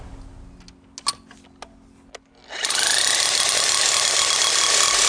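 An electric hammer drill fitted with a ground-rod driver starts a bit under three seconds in and hammers steadily, driving a copper ground rod into sandy soil, which it goes into easily. Before it starts there are a few light clicks.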